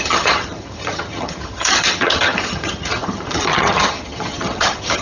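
A sheet of paper rustling and crackling in the hands as it is folded, the corners creased in toward the centre line for a paper airplane, with a sharper crinkle about two seconds in.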